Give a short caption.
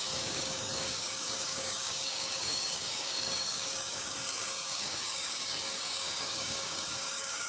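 Homemade 12 V mini vacuum cleaner with a 554 DC motor spinning a hair-dryer fan.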